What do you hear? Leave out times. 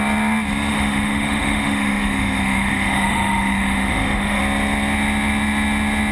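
Triumph Daytona 675 inline-three engine at racing speed, its note rising and falling as the rider accelerates, shifts and backs off through corners.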